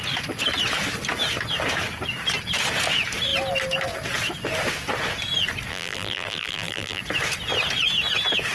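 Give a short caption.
Chickens calling: a dense, continuous run of short high cheeps, with an occasional lower cluck.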